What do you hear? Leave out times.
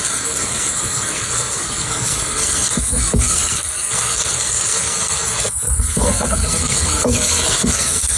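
Dry fallen leaves rustling and crackling as kittens crawl through them.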